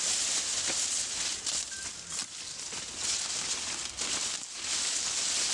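Dry grass and weeds rustling and crackling as they are hacked at and pulled up by hand with a sickle, with a few sharp snaps.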